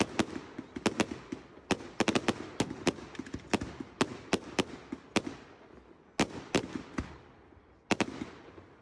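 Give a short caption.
Aerial fireworks bursting in rapid volleys.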